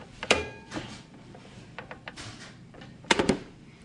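Sharp plastic clicks from a Pie Face game as its crank handle is turned, with a louder cluster of snaps a little past three seconds in.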